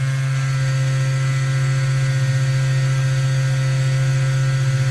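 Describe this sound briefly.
Small electric motors of a 3D-printed bubble blower running.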